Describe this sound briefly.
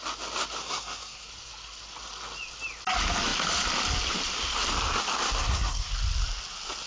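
Chicken deep-frying in a large wok of hot oil: a steady sizzle with scraping from a metal strainer.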